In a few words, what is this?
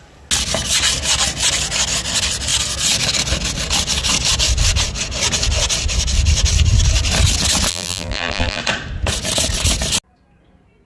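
spray can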